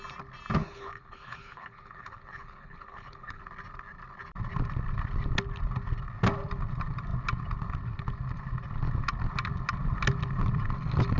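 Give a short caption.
Mountain bike ridden over gravel, heard through a camera mounted on the bike: wind rushing over the microphone, with tyre and frame rattle.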